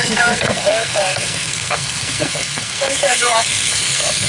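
Beef steaks sizzling on the hot plate of a portable grill, a steady hiss, with a few sharp clicks of metal tongs as the steaks are turned.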